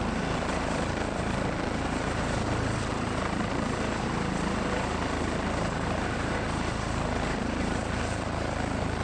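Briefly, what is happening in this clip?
Airbus H135 twin-turbine helicopter running on the ground with its main rotor turning. A steady, unbroken turbine and rotor noise with a faint steady whine over it.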